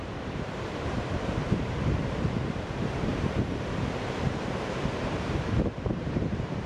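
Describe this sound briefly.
Storm waves surging and breaking white against a rocky lakeshore in a steady, continuous wash, with wind buffeting the microphone in an irregular low rumble.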